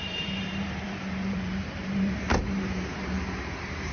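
Steady low hum of a vehicle engine running, with a single sharp thud about two and a half seconds in as a car door is shut.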